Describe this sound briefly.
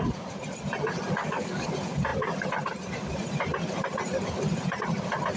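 A diesel locomotive passes close by.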